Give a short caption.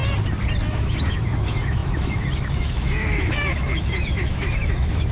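Many birds chirping and calling, short rising-and-falling notes scattered throughout, over a steady low rumble.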